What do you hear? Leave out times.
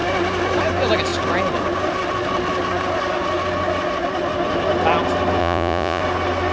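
1/10-scale electric RC race boats running flat out, their motors making a high whine that swells as the boats come close and drops in pitch as they pass, over the hiss of spray from the hulls.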